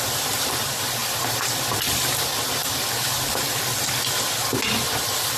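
Pork belly skin-on pieces deep-frying in hot oil into chicharrones: a steady sizzle with scattered sharp clicks and pops, the loudest about four and a half seconds in.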